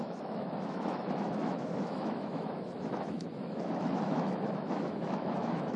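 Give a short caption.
Wind buffeting the microphone.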